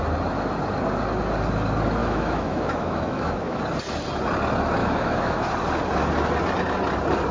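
Diesel engine of a DAF CF concrete mixer truck running steadily as the truck drives slowly past, with a short air hiss, typical of an air brake, about four seconds in.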